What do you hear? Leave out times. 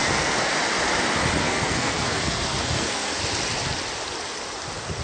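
A small sea wave breaking at the water's edge and its foam washing up over the sand.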